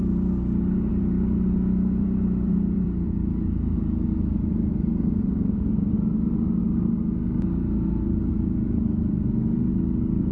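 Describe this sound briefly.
ATV's V-twin engine running under way.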